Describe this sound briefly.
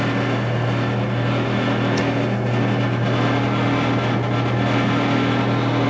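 60 W CO2 laser engraver running a test engraving on its rotary attachment: a steady machine hum.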